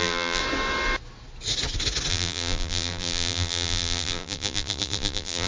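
A steady hiss with a few high tones stops about half a second in. Then a hand file scrapes across the welded cast-iron vise body, dressing down the weld, and settles into quick, even strokes, several a second, near the end.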